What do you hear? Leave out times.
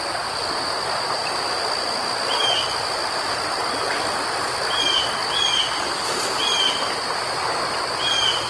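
A steady high-pitched insect drone runs throughout.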